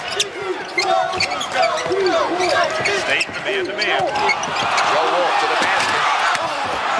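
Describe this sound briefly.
Arena sound of a live basketball game: the ball bouncing on the hardwood court with short sharp strikes amid crowd noise.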